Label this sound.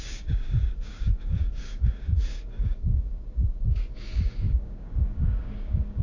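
heartbeat effect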